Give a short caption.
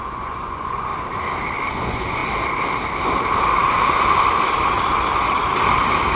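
Air rushing past the camera microphone in paraglider flight: a steady wind hiss that swells and eases.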